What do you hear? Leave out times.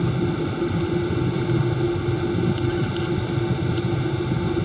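Wind tunnel fan running steadily at speed: an even rush of air with a strong, steady hum.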